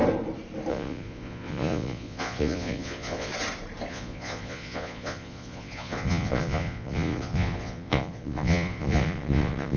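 Wooden spatula stirring rice and black-eyed beans in a metal pot, scraping and knocking against the metal. From about halfway the stirring is through added water, with wet sloshing and a repeating run of soft knocks.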